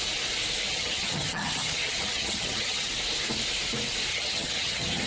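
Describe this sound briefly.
Chayote-and-tofu broth simmering in a wok on a gas stove, a steady bubbling hiss.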